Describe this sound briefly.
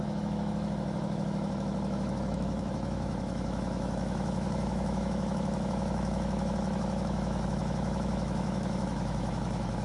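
Audi RS Q8's 4.0-litre twin-turbo V8 cold start, heard from behind at the exhaust tips.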